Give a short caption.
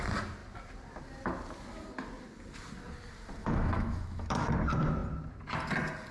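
Irregular knocks, clicks and rustling of someone moving about and handling things close to a body-worn camera.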